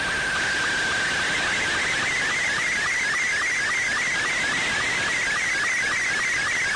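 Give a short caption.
Slow-scan TV picture signal in Scottie 2 mode, received on shortwave and heard through the receiver's audio.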